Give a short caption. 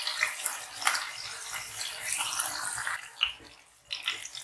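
Chopped garlic sizzling and crackling in hot oil in a frying pan as it is stirred with a spatula.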